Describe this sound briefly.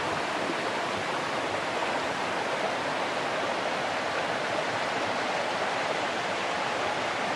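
Steady rush of water from a small waterfall and the rocky stream below it, splashing over stones without change.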